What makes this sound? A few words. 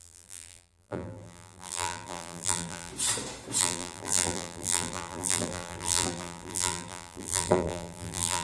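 hand plane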